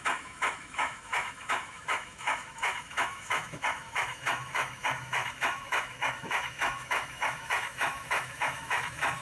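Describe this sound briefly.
7mm-scale model steam tank locomotive moving off.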